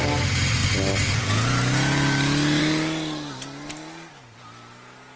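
Motorcycle engine idling, then revving up about a second in as the bike pulls away, its engine note slowly sinking and fading out over the next few seconds.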